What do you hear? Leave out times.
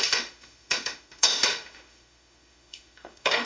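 Wet sucking and lip-smacking as spicy seafood-boil sauce is sucked off fingers, in a string of short bursts.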